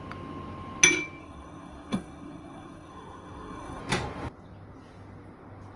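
A drinking glass knocking against a plate and hard surface three times, the first and loudest knock with a short glassy ring, with a couple of light ticks before it.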